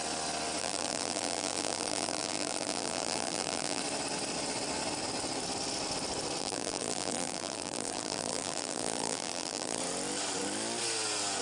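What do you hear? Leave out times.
Brush cutter engine running through an air-filter element mounted directly on the exhaust manifold as a muffler: it idles steadily.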